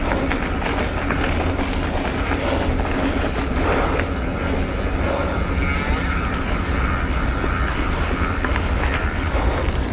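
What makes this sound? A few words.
wind noise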